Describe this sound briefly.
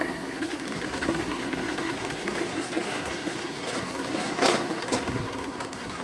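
Aostirmotor S17 e-bike under way: a steady, machine-like whir from the electric motor and drivetrain over tyre and road noise. A few sharp knocks cut through.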